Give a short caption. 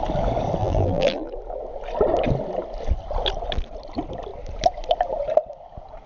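Muffled underwater churning and gurgling of wave-pool water heard through a submerged camera, with scattered sharp clicks and knocks.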